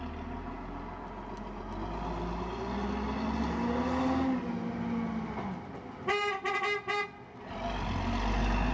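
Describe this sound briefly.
Open-top double-decker bus's diesel engine pulling away and driving past, its note rising and falling as it picks up speed.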